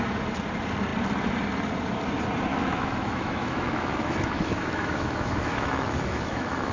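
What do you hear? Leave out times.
Fire engine's diesel engine idling, a steady low hum, with faint voices over it in the first part.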